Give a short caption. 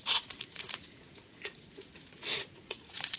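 Biting and chewing a nori-wrapped ehomaki sushi roll eaten in fast, big mouthfuls: crackly tearing of the seaweed wrapper and chewing noises in irregular bursts.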